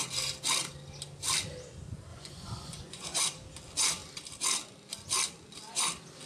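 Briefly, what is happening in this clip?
Hand file rasping across the teeth of a handsaw clamped in a metal bench vise, sharpening the dull teeth.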